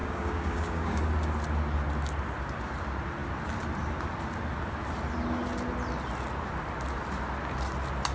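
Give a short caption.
Outdoor ambience: a steady low rumble with a few scattered faint clicks and taps.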